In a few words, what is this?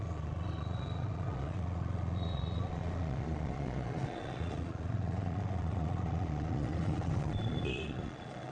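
motorcycle engine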